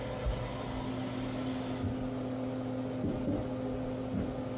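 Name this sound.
appliance motor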